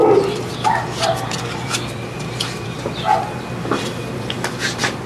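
A few faint, short dog barks spaced about a second apart, with scattered light clicks.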